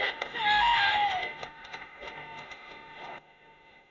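Men shouting at an outdoor football match: two long, drawn-out calls falling in pitch in the first second and a half, with scattered knocks. Then fainter outdoor noise after a cut at about three and a half seconds.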